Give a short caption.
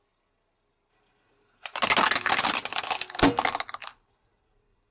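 A car tyre rolling over and crushing small objects one after another: a ceramic aroma burner breaking apart, packaged gifts, and plastic cups with balloons. About six separate bouts of crunching, crackling and snapping come with quiet gaps between.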